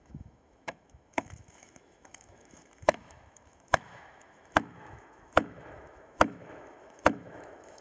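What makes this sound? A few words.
falling tree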